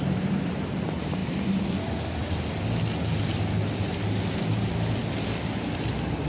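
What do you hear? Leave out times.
Water jets from a fountain splashing steadily onto wet stone paving.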